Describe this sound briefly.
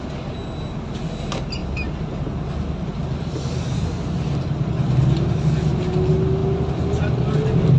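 Engine and road noise of a moving vehicle heard from inside the cabin.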